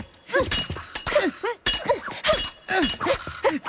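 Fencing blades clashing in a rapid series of metallic strikes, some of them ringing briefly. Short falling cries of effort come between the clashes.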